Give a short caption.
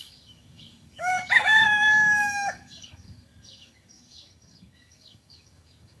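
A string of short sounds: knocks, clicks and bursts of noise.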